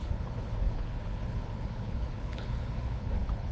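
Steady low rumble of outdoor background noise, with a few faint clicks and no speech.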